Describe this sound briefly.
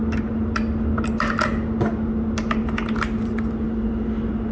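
AAA batteries being pushed into a TI-83 Plus calculator's plastic battery compartment: a series of light clicks and taps.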